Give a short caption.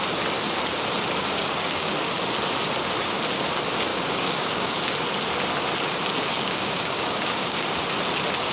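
Heavy rain falling steadily: a dense, even hiss that does not let up.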